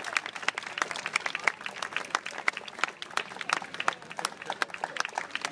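Crowd applauding, with one person clapping close by.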